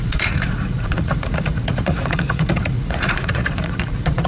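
Computer keyboard being typed on: short key clicks in irregular quick runs as a word is entered.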